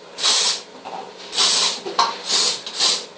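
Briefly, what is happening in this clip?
Aerosol hairspray sprayed in a series of short hissing bursts, about seven of them, irregularly spaced.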